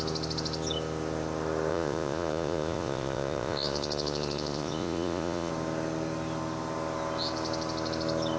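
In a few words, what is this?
airplane engine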